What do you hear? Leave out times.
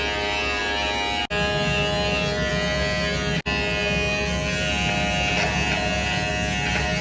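Electric hair trimmer running with a steady buzz as it trims hair, broken by a few very brief gaps.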